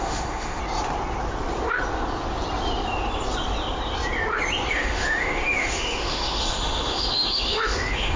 Rte de L’Ia, Motz, France - oiseaux et grenouilles
Base de loisir de Motz chants d'oiseaux coassements de grenouilles il y en a même une qui bondit sur la vase, quelques passages de voitures et d'un train en direction de Seyssel.
Auvergne-Rhône-Alpes, France métropolitaine, France, 16 June 2022